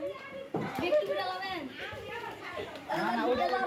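Several children shouting and squealing excitedly as they scramble over a sheet of bubble wrap, with a couple of sharp clicks about a second in.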